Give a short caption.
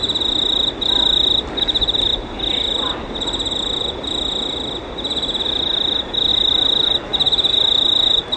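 A cricket singing at night.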